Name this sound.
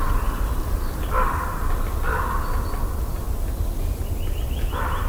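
bird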